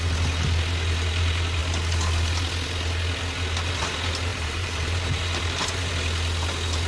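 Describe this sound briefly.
A tractor engine runs steadily, driving a Calderoni FPS55 under-row rotary tiller as it churns soil, with a few sharp clicks scattered throughout.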